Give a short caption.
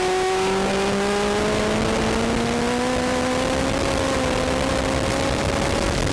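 Onboard sound of a land speed race car accelerating hard on the salt.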